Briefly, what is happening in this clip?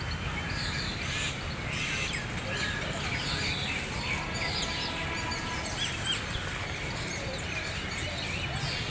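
Outdoor park ambience: many birds calling over a steady low rumble, with a few short knocks.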